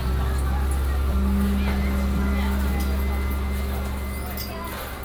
竹北公有零售市場, Zhubei City - Walking in the traditional market
Small market, alley, Walking in the traditional market